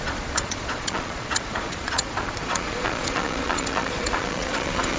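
Kobelco SK200 hydraulic excavator working, with its diesel engine running under a run of irregular sharp ticks and clicks. A thin whine rises in pitch about three seconds in as the loaded bucket lifts and swings.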